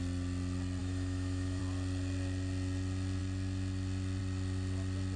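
Portable fire pump's engine running steadily at a constant pitch under load, pumping water through the attack hoses to the nozzles.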